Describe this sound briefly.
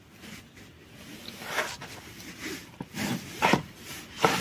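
Kitchen knife slicing a tomato on a plastic cutting board: several short cuts and knocks of the blade on the board, coming irregularly.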